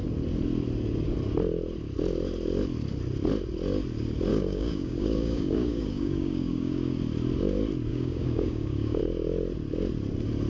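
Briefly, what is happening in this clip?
Yamaha dirt bike engine revving up and down while being ridden over rough ground, heard muffled, with clatter and knocks from the bike over bumps.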